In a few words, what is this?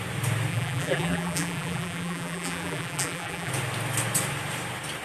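voices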